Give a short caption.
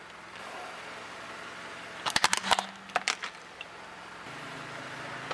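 Car tyre rolling over and crushing small objects one after another (plastic toys, bananas, rubber ducks).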